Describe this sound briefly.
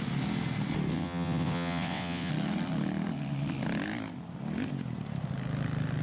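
Dirt-bike engines revving up and down as the bikes ride.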